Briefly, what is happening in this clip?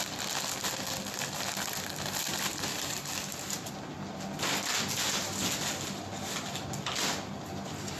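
Packaging crinkling and rustling as it is handled, in irregular bursts with a few sharper crackles.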